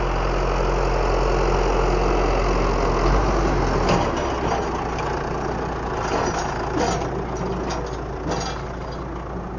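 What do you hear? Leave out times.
John Deere tractor driving past with its side disc mower folded up.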